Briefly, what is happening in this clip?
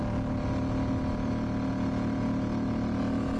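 Suzuki 2.5 hp four-stroke outboard motor running steadily, its engine note holding constant with no revving.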